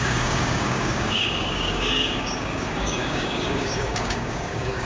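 Steady street traffic noise, with a short high ringing tone about one and a half seconds in and a few sharp clinks of steel utensils around four seconds.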